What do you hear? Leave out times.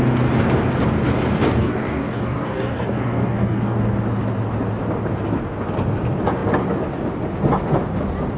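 Tram and electric suburban train running on steel rails.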